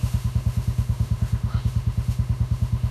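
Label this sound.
motorcycle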